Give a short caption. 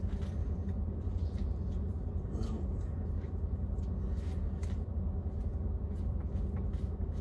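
Steady low rumble of a parked semi-truck idling, heard inside the cab, with scattered small clicks and crinkles of a plastic fork, its wrapper and a clear plastic salad container.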